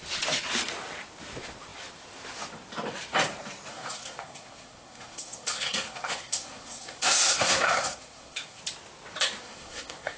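Scattered small clicks and brief rustles of handling, with one louder rustling hiss lasting under a second about seven seconds in.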